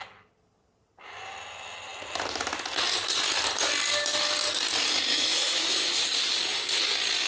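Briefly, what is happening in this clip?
A long chain of toy dominoes toppling in sequence.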